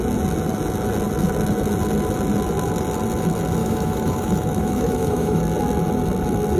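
MIG welding arc on steel pipe fed with 0.9 mm solid wire, burning steadily with a continuous crackling buzz that holds an even level throughout.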